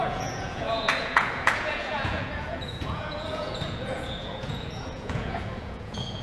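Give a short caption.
Basketball game in a large gym: a basketball bouncing on the hardwood floor amid indistinct voices of players and onlookers, echoing in the hall.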